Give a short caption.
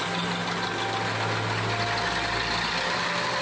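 Vintage tractor engine running steadily as the tractor pulls away and drives past.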